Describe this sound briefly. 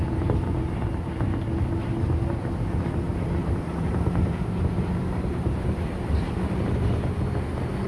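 Osaka Metro New Tram, a rubber-tyred automated people mover, running along its guideway, heard inside the car.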